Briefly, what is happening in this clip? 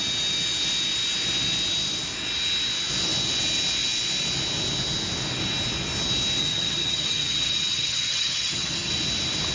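Jet engine running steadily at power: a loud, continuous rush of exhaust with a high, steady whine over it.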